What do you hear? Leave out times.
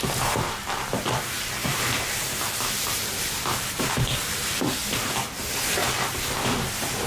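Silky satin cheongsam fabric rustling and swishing as hands stroke and rub it and the body moves inside it. It makes a continuous soft hiss with many small crinkly ticks.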